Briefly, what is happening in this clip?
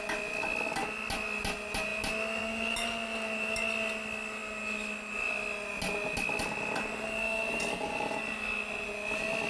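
Handheld electric mixer running steadily with a constant whine as its beaters work a thick cake batter in a stainless steel bowl.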